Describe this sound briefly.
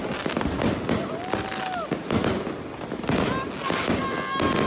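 Fireworks going off: a dense, continuous run of bangs and crackles, with voices calling out in short rising-and-falling shouts between them.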